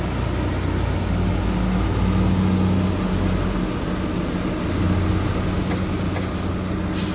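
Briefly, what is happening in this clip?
Diesel engine of heavy earthmoving machinery running steadily with a low rumble.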